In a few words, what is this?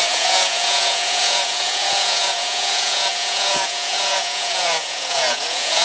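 angle grinder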